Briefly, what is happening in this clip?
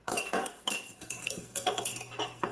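A metal spoon clinking and scraping against a glass mason jar while stirring dry rolled oats and protein powder.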